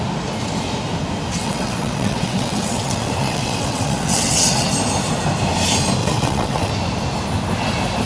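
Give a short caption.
Empty flat cars of a long freight train rolling past: a steady rumble of wheels on rail with scattered sharp clanks and clatter.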